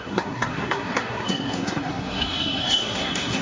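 Busy street-food stall noise: a steady rumble of traffic and kitchen activity, with repeated sharp metallic clicks and a couple of short high squeaks.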